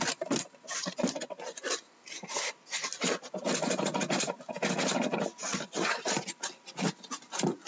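Cardboard case carton being slid up and off a stack of sealed hockey card hobby boxes: cardboard rubbing and scraping against the boxes in quick, irregular strokes.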